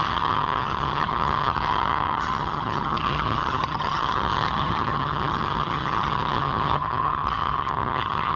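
Indoor ice rink ambience during hockey play: a steady rushing noise with a constant hum under it, skates scraping the ice near the net, and a few sharp clicks.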